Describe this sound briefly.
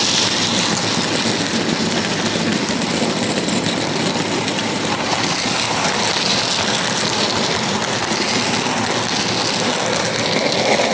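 HO-scale model freight train rolling past, its wagons' wheels running over the sectional track with a continuous rumbling rush.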